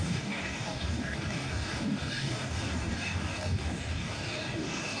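Double-stack intermodal well cars of a CSX freight train rolling past at track side: a steady rolling rumble of steel wheels on rail, with faint high-pitched wheel squeals now and then.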